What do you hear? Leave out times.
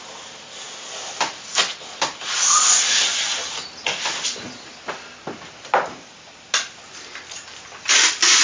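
Fiberglass-reinforced packing tape being pulled off the roll.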